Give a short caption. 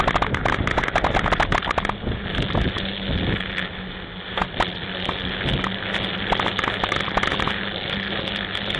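A 26-inch mountain bike being ridden over snow and pavement: a dense, irregular crackle and rattle from the tyres and frame, picked up by a camera mounted on the bike.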